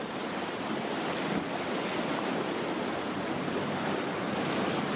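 Sea surf washing against the concrete blocks of a harbour breakwater: a steady, gently swelling rush of water.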